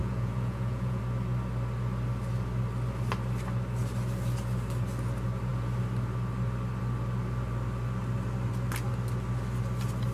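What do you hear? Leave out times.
A steady low hum.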